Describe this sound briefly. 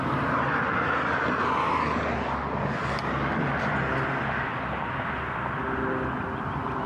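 Road traffic.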